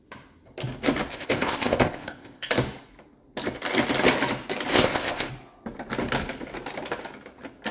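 Toy-car packaging being handled and opened: rapid crinkling and clicking of plastic and cardboard in several stretches, broken by short pauses.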